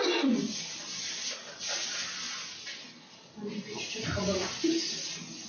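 A person coughs once, sharply and loudly, about a third of half a second in. Faint, indistinct talking follows from about three and a half seconds in.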